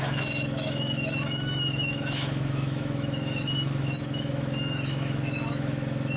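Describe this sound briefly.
Outdoor ambience at a cricket ground: a steady low hum, with frequent short high chirps and faint distant voices over it.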